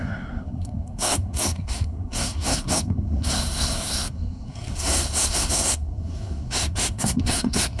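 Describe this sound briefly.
Aerosol carburetor cleaner sprayed through a straw into a portable generator's carburetor with the float bowl removed, flushing gunk out of a dirty carb.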